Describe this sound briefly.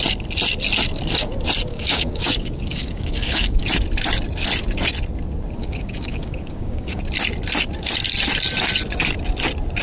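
Bundle of fresh leafy herbs rustling and slapping as it is swept and patted over a person's back, shoulders and hair. Many quick leafy swishes and taps come in irregular runs.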